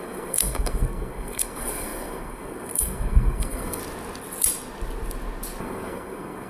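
Close handling noise of clear plastic nail forms and small tools: a few sharp little clicks, the loudest about four seconds in, with dull bumps and rustling against the table.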